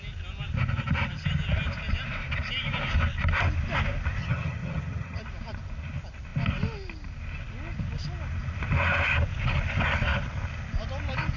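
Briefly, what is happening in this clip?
Wind buffeting the camera microphone in flight under a tandem paraglider: a steady low rumble with scattered knocks.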